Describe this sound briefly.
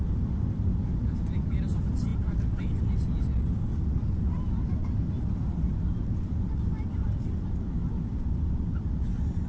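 Cabin noise of an Airbus A380 airliner during its landing approach.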